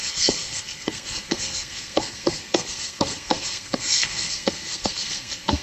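A pen-type stylus writing on a hard writing surface: faint, irregular ticks of the pen tip, about a dozen, as a word is handwritten.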